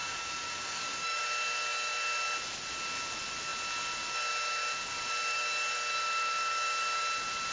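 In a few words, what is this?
power tool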